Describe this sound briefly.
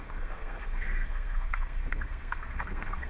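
Muffled underwater sound picked up by a camera held below the surface beside a kayak.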